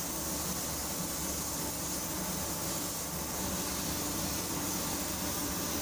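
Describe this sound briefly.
Compressed-air paint spray gun hissing steadily as it sprays paint, over a steady low rumble.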